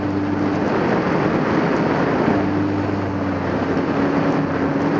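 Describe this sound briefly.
Jet ski engine running hard near wide-open throttle.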